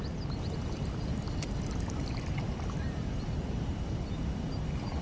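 Steady low outdoor rumble of wind and water around an open bass boat, with a few faint, short bird chirps.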